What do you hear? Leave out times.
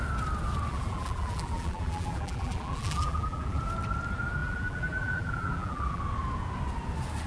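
An emergency vehicle siren in wail mode: one tone rising slowly.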